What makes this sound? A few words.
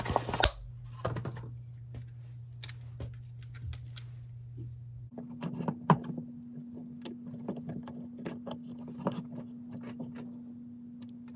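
plastic handling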